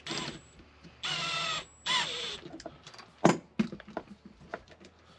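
Cordless drill-driver running in three short bursts, its motor whine rising and falling in pitch as it drives the screws that tighten the mounting band around a blower motor, with a sharp knock about three and a half seconds in.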